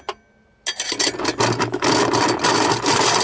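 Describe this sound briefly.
Steel rods and parts clinking, scraping and being handled during fabrication.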